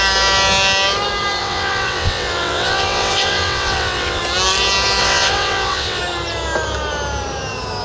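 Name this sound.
power tool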